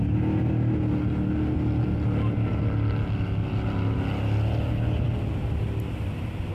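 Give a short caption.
Racing jet boat's engine at high revs as it drives up through whitewater rapids.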